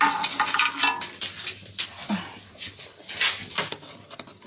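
Metal spoon stirring soup in a pot, clinking and scraping against the pot's side in a run of sharp knocks. A short high whine sounds near the start.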